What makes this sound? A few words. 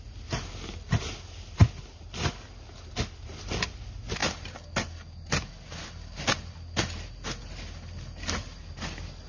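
knocking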